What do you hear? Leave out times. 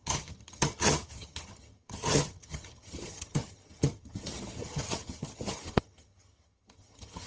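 Packing tape being peeled and ripped off a cardboard box, with crinkling of plastic wrapping, in irregular bursts with short pauses between them.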